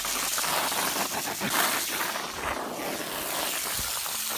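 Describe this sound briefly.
Garden hose spraying water, a steady hiss with many small spatters of drops.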